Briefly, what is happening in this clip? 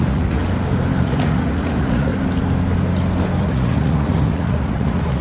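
Car ferry's engines running with a steady low drone as the ship passes close, several low hum tones held without change. Wind rushing on the microphone and water noise sit over the drone.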